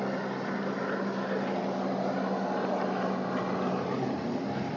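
An engine running steadily, a low drone of constant pitch, with some low rumble from wind or camera handling near the end.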